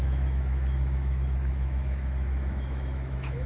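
Steady low hum of an engine running, with a brief short high sound near the end.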